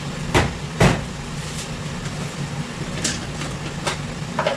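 Water boiling hard in a frying pan over a gas burner: a steady rushing hiss with a low hum beneath it. Two sharp knocks sound about half a second and a second in, and a few fainter clicks follow.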